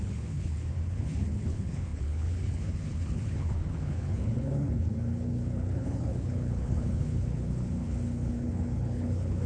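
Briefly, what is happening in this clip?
Jet boat's engine running hard up through rapids.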